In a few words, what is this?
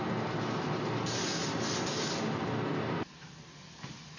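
treadmill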